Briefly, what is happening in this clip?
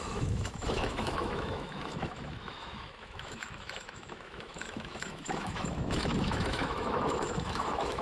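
Hardtail mountain bike riding down a dirt forest trail: tyres rolling over dirt and twigs, with the bike rattling and knocking over bumps and roots.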